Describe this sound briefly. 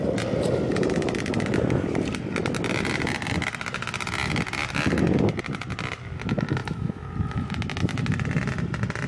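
1986 Kawasaki KX500 dirt bike's two-stroke single-cylinder engine being ridden, revving up and down so its pitch keeps rising and falling.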